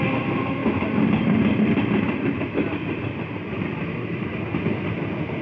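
Electric multiple-unit local train passing close by, its wheels clicking over rail joints, loudest about one and a half seconds in, then a steadier rumble as the coaches roll past.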